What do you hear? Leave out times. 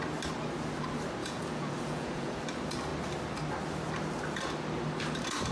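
A shod horse hoof handled on a metal hoof stand: scattered light clicks.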